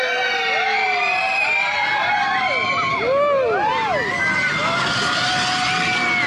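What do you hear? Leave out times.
Roller coaster riders screaming and whooping, many voices overlapping in long rising and falling cries over the rushing noise of the moving train.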